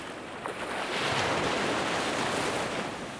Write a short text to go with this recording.
A wonderful Sunny day on an island in the middle of the Indian ocean. Sound recorded on a portable Zoom h4n recorder